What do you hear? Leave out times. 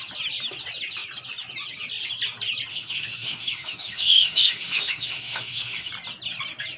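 A flock of three-week-old Sasso and Baladi chicks peeping continuously, many overlapping high chirps at once.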